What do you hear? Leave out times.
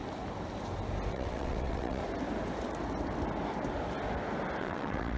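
A car passing on the street.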